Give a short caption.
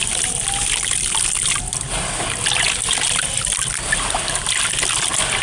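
Hands crushing soft, crunchy lumps of sandy clay in a basin of water: sloshing, trickling and splashing with a fine crackle and sharp clicks as the lumps crumble, coming and going in uneven spells.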